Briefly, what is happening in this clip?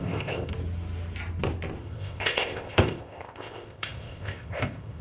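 Plastic laptop case being handled on a desk: the lid of a Lenovo G400 shut, the machine turned over, and its battery unlatched and pulled out. The result is a series of sharp plastic clicks and knocks.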